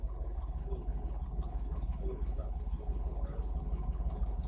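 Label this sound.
truck engine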